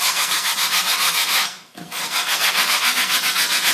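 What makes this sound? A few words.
sandpaper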